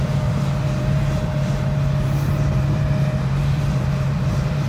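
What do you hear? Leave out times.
Komatsu PC350LC-8 hydraulic excavator's six-cylinder diesel engine running steadily under load with a constant hum and hydraulic whine as the boom is raised and the arm is swung out and curled back in. A few sharp clunks are heard.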